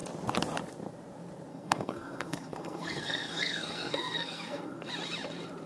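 Spinning reel being cranked to wind in fishing line, its gearing making a rattling, squeaky chatter, with a few sharp clicks.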